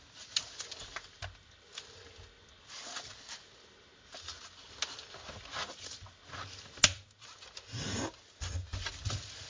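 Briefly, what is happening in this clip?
A Lenovo IdeaPad laptop's plastic case being handled and turned over on a table: scattered sharp clicks and knocks, with rubbing and scraping between them.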